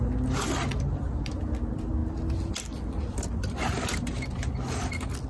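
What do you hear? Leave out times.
Metallic rattling and scraping of a roll of wire mesh fence guard being handled, with a few sharp snips as pincers cut the wrapping off it.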